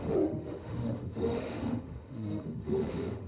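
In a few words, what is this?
hand plane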